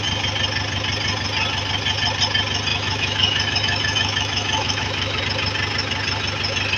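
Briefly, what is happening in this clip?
Tractor engine running steadily, with a fast, even beat and a low hum.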